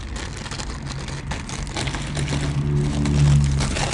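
Thin clear plastic packaging crinkling and crackling as it is handled and pulled open by hand, with many small irregular crackles. A low steady hum sounds underneath about two to four seconds in.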